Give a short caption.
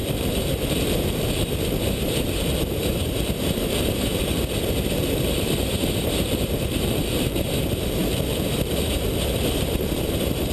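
Steady low rumble of a car driving along a road: tyre and wind noise at an even speed.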